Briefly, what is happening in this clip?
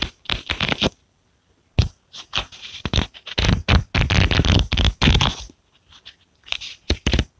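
Pages of a thick book riffled at the corner with the thumb: a rapid fluttering patter of paper flicks.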